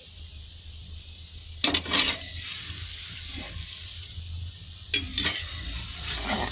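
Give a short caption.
Mawa dough balls deep-frying in oil with a steady sizzle.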